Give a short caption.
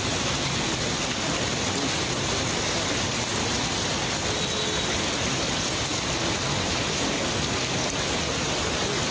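Steady, loud rushing noise.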